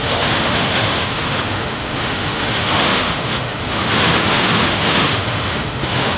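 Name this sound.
fabric rustling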